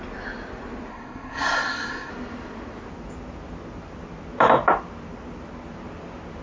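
A soft breathy sigh, then a drinking glass set down on a table with two or three quick clinks, the loudest sound here. Quiet room tone between.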